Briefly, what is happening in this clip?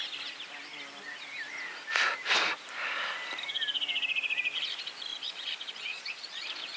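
Songbirds chirping and trilling, several calls overlapping.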